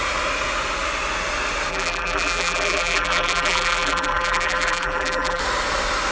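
Handheld hair dryer blowing steadily, held over a phone to warm the adhesive that bonds a newly fitted digitizer.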